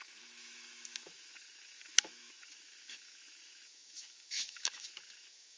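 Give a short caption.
Handling noise on a metal soda keg and its lid, heard up close: scattered light clicks, taps and short scrapes.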